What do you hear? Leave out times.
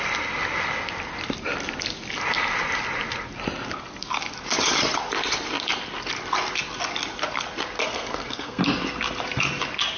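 A person biting and chewing a braised cow hoof and its tendon, with irregular clicking mouth noises.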